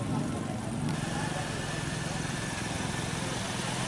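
A vehicle engine idling steadily amid the chatter of a market crowd; the engine's low, even hum comes in more fully about a second in.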